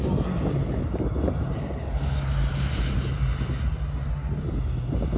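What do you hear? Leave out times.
JetCat P300 Pro turbine of a large RC model jet running steadily as the jet flies aerobatics, with a constant low hum underneath.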